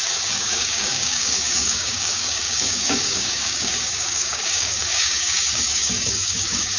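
Butter and grated onion sizzling steadily in a stainless steel saucepan while flour is stirred in with a silicone spatula: the roux stage of a béchamel sauce.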